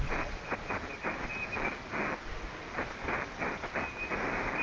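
Shortwave receiver audio on the 20-metre amateur band: hiss and crackling static in a narrow, telephone-like band, rising in irregular bursts several times a second.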